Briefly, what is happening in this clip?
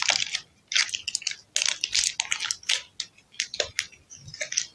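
Toy packaging being wrestled open by hand: irregular bursts of crinkling and crackling, with a few sharper clicks and snaps.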